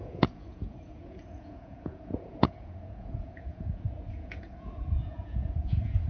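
Outdoor background noise: a low rumble that grows toward the end, with a few sharp clicks, the loudest about half a second in and two and a half seconds in, and a few faint high chirps near the start.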